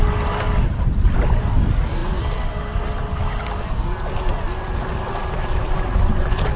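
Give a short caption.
Electric motors and propellers of a remote-controlled model boat (a 3D-printed rubber duck) running in the water: a steady whine that wavers, dips and shifts in pitch as the throttle changes, over a low rumble of wind on the microphone.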